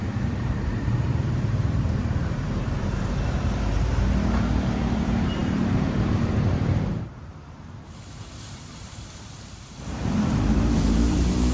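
Road traffic: motor vehicle engines running as they pass close by, swelling and fading. It drops away for about three seconds past the middle, then another vehicle's engine comes up loud near the end.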